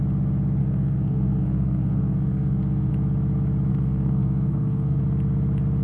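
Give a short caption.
Turbocharged Subaru WRX flat-four running through a catless 3-inch downpipe and 3-inch cat-back exhaust, heard right beside the tailpipe while driving.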